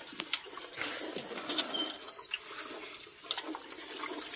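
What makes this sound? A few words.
forest ambience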